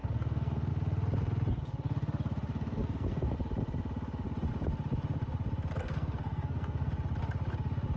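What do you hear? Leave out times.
Honda motorcycle engine running steadily while the bike is ridden.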